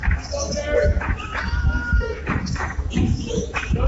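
Basketball shoes squeaking in short, high squeals on the hardwood gym floor, over scattered thuds from play on the court.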